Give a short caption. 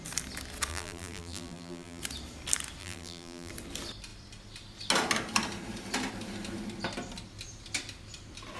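Baking paper crinkling and rustling as hands smooth and press it over dough in a metal baking pan, with scattered small clicks and crackles over a low steady hum.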